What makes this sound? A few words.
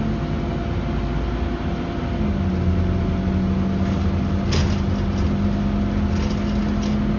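bus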